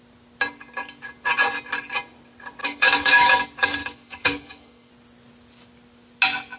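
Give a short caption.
Small steel hardware (bolt, nuts and washers) clinking and scraping against the steel plates of a grinder's tilt-arm bracket as a bolt is fitted by hand.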